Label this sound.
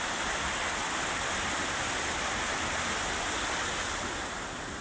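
river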